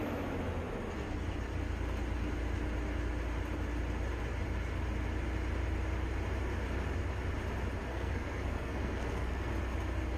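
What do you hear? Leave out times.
A moving road vehicle: steady engine and road rumble.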